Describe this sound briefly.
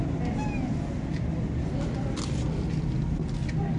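A cat meowing a few times in short, faint calls, over a low steady rumble.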